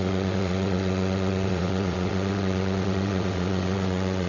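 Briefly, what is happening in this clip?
Car engine held at a steady raised speed, around 3,000 rpm, running evenly with no change in pitch, as part of a post-catalytic-converter sensor check.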